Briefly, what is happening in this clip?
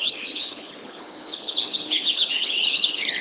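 Songbirds singing.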